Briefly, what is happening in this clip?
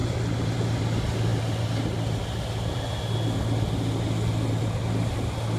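Large diesel-powered portable grinder running at a steady, loud drone while an excavator feeds it demolition debris.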